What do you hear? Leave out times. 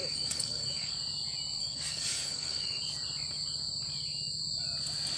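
Steady chorus of crickets or cicadas, a continuous high-pitched whine.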